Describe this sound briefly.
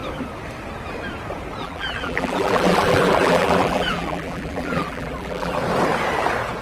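Ocean waves washing onto a beach.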